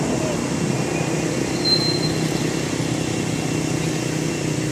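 Steady low mechanical drone of a distant engine, with a brief high whistle-like tone about one and a half seconds in.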